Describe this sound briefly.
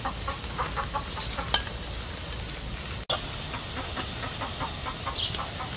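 Metal ladle clinking a few times against an aluminium soup pot as fish is slid in and stirred, over a steady hiss.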